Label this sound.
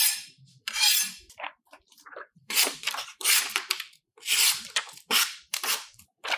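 wrapping paper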